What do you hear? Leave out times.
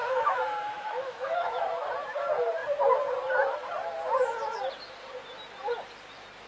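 A pack of hunting hounds in full cry.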